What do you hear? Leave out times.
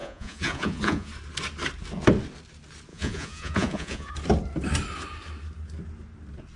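Plastic push clips being pried and worked out of a BMW X5's plastic underbody panel with needle-nose pliers: irregular clicks, knocks and thunks of plastic.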